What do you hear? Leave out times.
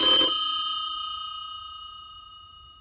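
Telephone bell ringing.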